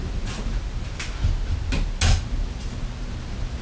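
A single sharp click about two seconds in, with a few faint ticks around it: the power switch for a 240-volt supply being switched on.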